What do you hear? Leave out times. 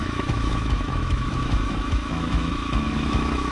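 Off-road motorcycle engine running as the bike is ridden along, with frequent short knocks and rattles.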